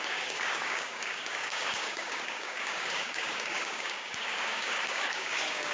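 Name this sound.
applause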